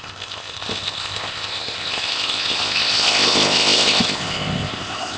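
Electric RC crawler truck driving through mud and puddles toward the camera. The high whine of its motor and gears mixes with splashing and tyre noise, builds as it comes closer, is loudest as it passes about three and a half seconds in, then eases off.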